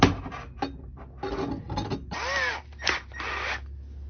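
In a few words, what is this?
cordless drill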